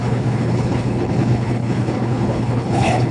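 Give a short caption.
A steady low mechanical hum with even background noise. There are a few faint ticks.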